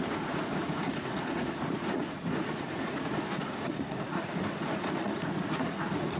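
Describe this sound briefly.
Dog sled runners sliding and scraping over packed snow: a steady hiss with scattered clicks and knocks from the sled and gangline.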